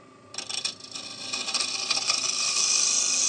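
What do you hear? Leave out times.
Wood lathe spinning a glued-up wooden vase blank while a hand-held turning tool cuts it, a high scraping sound.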